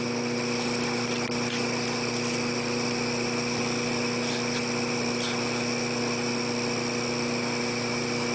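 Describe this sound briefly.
Crickets chirping steadily in a continuous night chorus, over a steady low hum.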